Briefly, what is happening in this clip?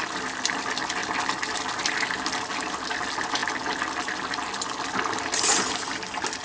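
Potato curry bubbling at a simmer in a steel pot on a gas stove, a steady liquid sound with scattered small clicks.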